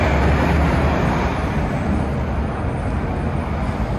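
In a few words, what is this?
traffic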